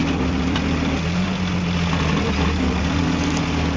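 Off-road trial truck's engine running under load as it crawls over rocky ground, its revs rising and falling.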